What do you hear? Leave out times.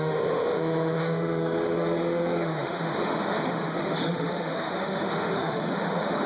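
Outboard boat motor running and being throttled up and back several times. Its pitch climbs, holds, dips briefly, holds again, drops.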